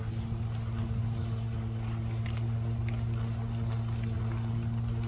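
Battery-powered Stihl 235 lawn mower's electric motor and blade running with a steady hum while mowing grass, with a few faint ticks near the middle.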